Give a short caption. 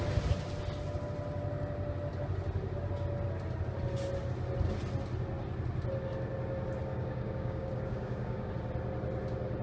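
Detroit Diesel Series 50 diesel engine and drivetrain of a 1999 New Flyer D40LF city bus under way, heard inside the passenger cabin.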